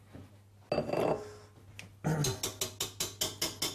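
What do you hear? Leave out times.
Wire whisk beating in a stainless steel saucepan.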